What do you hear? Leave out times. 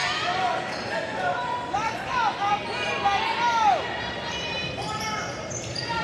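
Basketball game: sneakers squeaking on the hardwood court and a ball being dribbled, over crowd voices in a large gym.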